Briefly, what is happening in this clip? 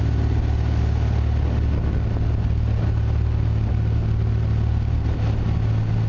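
Boat's engines running steadily at speed, a constant low drone, with water rushing and spraying along the hull.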